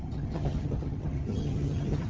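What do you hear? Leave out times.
White Pass and Yukon Route passenger train rolling along the track, heard from on board: a steady low rumble with frequent clicks and clacks from the wheels.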